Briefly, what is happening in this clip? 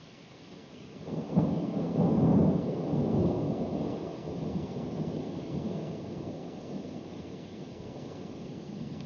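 Thunder after a nearby lightning flash.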